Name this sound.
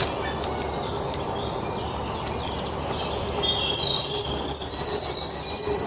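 bird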